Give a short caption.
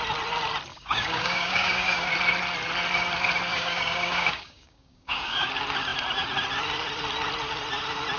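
RC bogger truck's motor and drivetrain running with a steady whine as it churns through muddy water.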